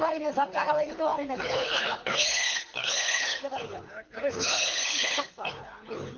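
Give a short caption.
Piglet squealing while being caught and held by the leg for an injection, in two loud, high squeals.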